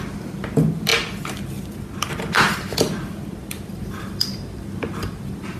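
A few light knocks and clicks of small nail-stamping tools being handled on a tabletop: a metal stamping plate, a scraper card and a silicone stamper picked up and set down. The sharpest knock comes about two and a half seconds in.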